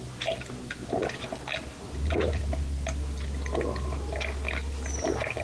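A man drinking from a glass in gulps: a string of small, scattered swallowing and wet mouth sounds.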